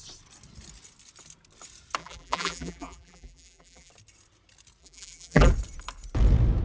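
Car keys jangling and clicking as they are fumbled at the ignition, then the engine cranks and starts about five and a half seconds in and settles into a steady low running rumble.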